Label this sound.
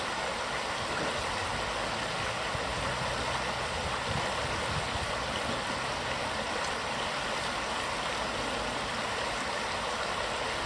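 river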